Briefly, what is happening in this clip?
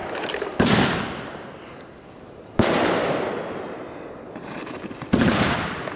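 Aerial fireworks going off in a run.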